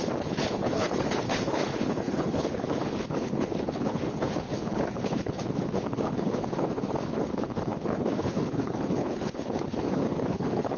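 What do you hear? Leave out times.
Passenger train coach running at speed: a steady rumble and irregular clatter of the wheels on the rails, with wind buffeting the microphone at the open door or window.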